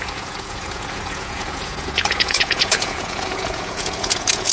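A pan of menemen, eggs in tomato and green pepper sauce, simmering: a faint steady bubbling hiss with scattered small pops and clicks, a few around two to three seconds in and again near the end.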